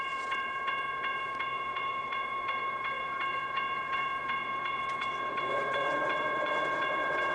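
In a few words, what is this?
crossing bell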